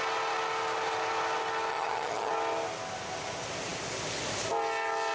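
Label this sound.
freight train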